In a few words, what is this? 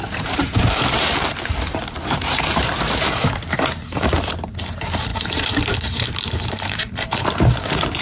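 plastic packaging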